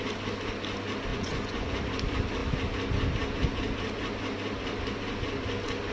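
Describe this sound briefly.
A steady low mechanical hum with faint scattered clicks.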